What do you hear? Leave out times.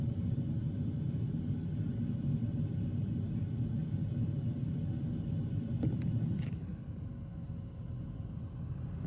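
Boeing 737 airliner climbing out, heard inside the cabin: the steady low rumble of the jet engines and airflow.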